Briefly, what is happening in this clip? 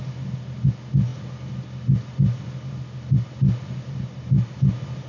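A slow heartbeat.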